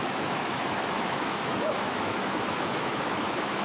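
Mountain stream rushing over boulders in white-water rapids, a steady, even rush of water.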